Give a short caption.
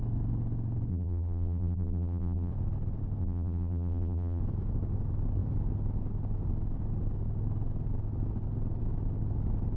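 Harley-Davidson Sport Glide's Milwaukee-Eight V-twin running steadily at highway cruising speed, with a rush of riding wind.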